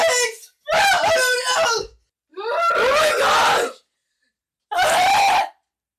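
A girl screaming four times in short, very loud, high-pitched screams, about a second each with brief gaps between.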